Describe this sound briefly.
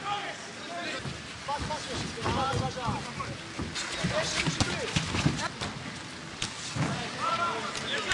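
Scattered voices of spectators and players shouting and calling at an outdoor football match, over a steady hiss of falling rain.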